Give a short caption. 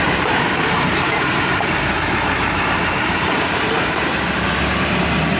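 Pickup truck towing a trailer-mounted towable backhoe.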